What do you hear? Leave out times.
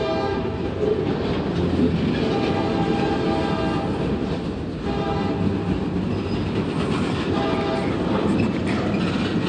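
Loaded freight cars rolling past close by with steady wheel rumble and clatter over rail joints. Over it, the locomotive's multi-note K5LA air horn sounds several blasts.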